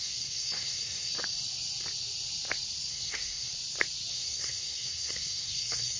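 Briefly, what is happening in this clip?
A steady chorus of insects trilling.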